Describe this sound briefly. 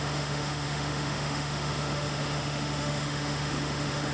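Caterpillar C18 twin-turbo inline-six diesel power unit running steadily.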